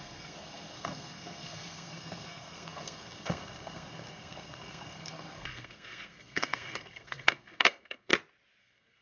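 Pot of water at a rolling boil with spaghetti being stirred in, and a couple of light clinks of metal tongs against the stainless pot. About five and a half seconds in this gives way to crackling and several sharp snaps of a plastic clamshell salad container being pried open.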